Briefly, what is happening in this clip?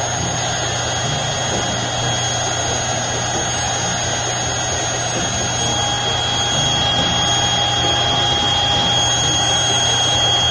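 Handheld electric air pump running steadily with a constant whine, blowing air into the top ring of an inflatable above-ground pool.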